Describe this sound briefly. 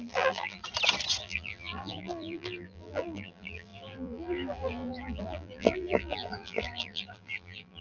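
Young grey francolins (teetar) giving many short chirping calls, with scuffling and pecking in loose dry soil.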